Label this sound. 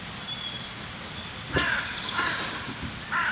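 crow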